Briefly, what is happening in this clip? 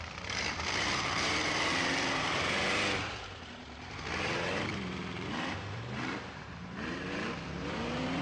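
Air-cooled 1600cc VW flat-four engine of a Baja Bug with a dual-pipe exhaust, revving up and down again and again as it drives over dirt humps.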